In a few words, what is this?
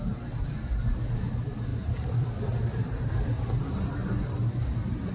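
cricket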